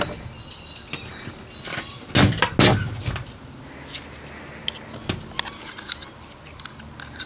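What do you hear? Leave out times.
Metal brushcutter and pruner-attachment parts clicking and knocking as they are handled and set down on a glass-topped table, a handful of sharp knocks spread through, with birds chirping faintly in between.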